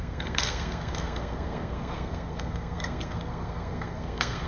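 A few sharp clicks and knocks as an awning mounting bracket is handled and fitted onto a camper's roof rail, over a steady low hum.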